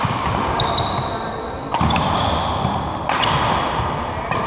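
Badminton rally: rackets hitting the shuttlecock with sharp clicks about every one and a half seconds, four times, while shoes squeak on the wooden court floor between hits.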